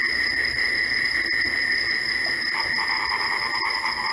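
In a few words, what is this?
insect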